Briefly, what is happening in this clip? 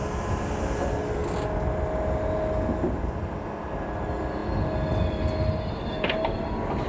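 John Deere 210G excavator running under load while digging.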